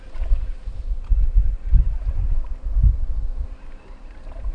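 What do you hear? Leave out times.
Wind rumbling over the camera microphone in gusts, with water lapping against a small boat's hull.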